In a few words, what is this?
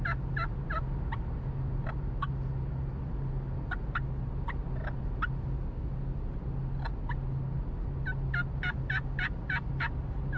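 turkey call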